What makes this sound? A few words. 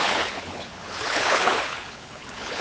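lake waves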